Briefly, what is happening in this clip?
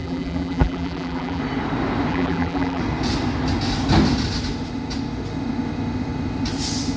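London Underground S Stock train running in the station.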